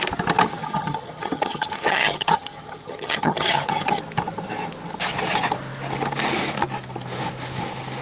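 Handling noise from a handheld camera being swung around: rustling of clothing and jacket fabric with short scrapes and small knocks. A low steady hum comes in about five seconds in.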